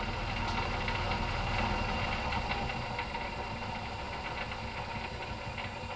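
Myford Super 7B lathe running in back gear, driven by a three-phase motor on an inverter (VFD), slowing gradually as the drive frequency is turned down from 60 Hz. Its running noise eases a little as the spindle falls from about 105 to about 70 rpm.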